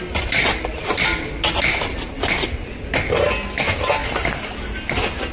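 Metal hand digging tool striking and scraping stony soil in a pit, irregular clinks and knocks about two a second.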